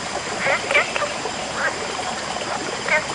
Ecological pool Renxiang(仁祥生態池), Puli, Taiwan - Ecological pool Renxiang
Family Pararasbora moltrechti。
Zoon H2n (XY+MZ) (2015/09/05 003), CHEN, SHENG-WEN, 陳聖文
Nantou County, Taiwan